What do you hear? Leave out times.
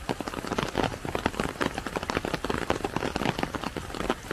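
Steady rain: a dense, even patter of many drops hitting close by.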